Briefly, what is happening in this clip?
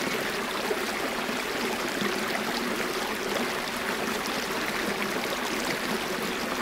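A small, shallow stream running over rocks, a steady babble of water.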